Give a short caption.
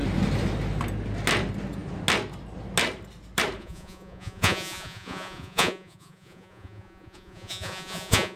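Meat cleaver chopping meat on a round wooden chopping block.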